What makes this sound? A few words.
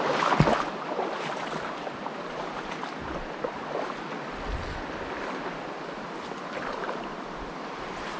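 river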